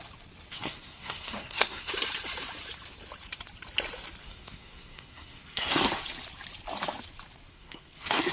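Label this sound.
water splash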